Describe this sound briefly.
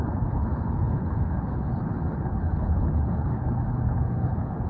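Steady road and engine noise inside a moving car's cabin, a low rumble of tyres on the road through a motorway tunnel.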